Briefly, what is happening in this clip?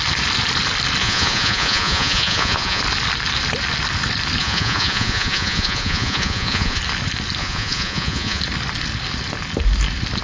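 Steak sizzling in a frying pan over a wood campfire as it is reheated, with scattered crackles from the fire.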